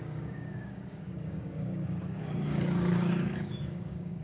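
A motor vehicle's engine running, growing louder about three seconds in and then easing off.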